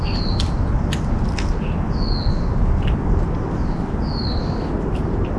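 A bird calling: a short high call repeated about every two seconds, with a few fainter chirps and ticks, over a steady low background rumble.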